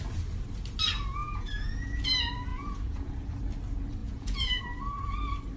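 Kittens mewing: a string of short, high-pitched calls, a few of them overlapping, over a low steady hum.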